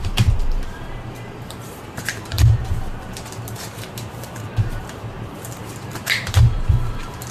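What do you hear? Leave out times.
Scattered clicks of a computer keyboard and mouse, with a dozen or so dull knocks on the desk at uneven intervals, over a faint steady hiss of rain.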